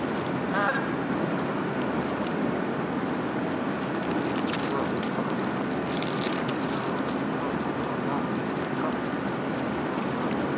Geese walking on ice whilst pecking the ground for food. Constant HVAC drone is audible, along with occasional goose honks, wing flapping, truck sounds and human voices.
Recorded with a Sennheiser ME 66
New York, United States, February 2021